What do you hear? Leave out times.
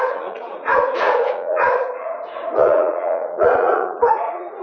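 Dogs in a shelter kennel block barking, short sharp barks repeated over and over.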